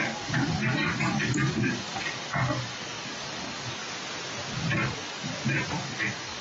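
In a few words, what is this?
computer mouse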